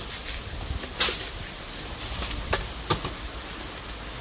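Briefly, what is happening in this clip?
Hands mixing and kneading grated-carrot dumpling dough in a plastic basin, with scattered soft knocks and slaps throughout.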